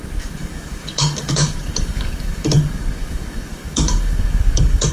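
Light, sharp clicks and taps, about six spread over a few seconds, from small glass cups and a dye bottle knocking together while pigment dye is mixed, with a low steady rumble underneath.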